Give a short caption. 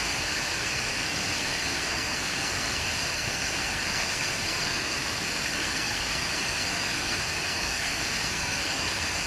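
Small waterfall on a creek: a steady rush of water pouring over rock into a pool, even and unchanging.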